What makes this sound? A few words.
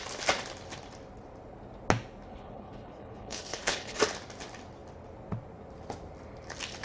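card pack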